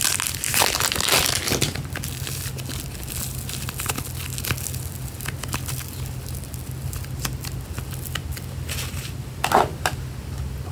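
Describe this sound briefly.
Clear plastic piping bags crinkling and crackling as slime is squeezed and pushed out of them by hand. There are three spells of dense crackling.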